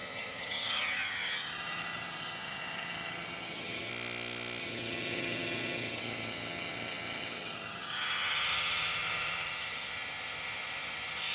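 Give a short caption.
Electromagnetic linear diaphragm air pump running after its diaphragm repair: a steady electric buzz over a low hum that swells louder and brighter a few times.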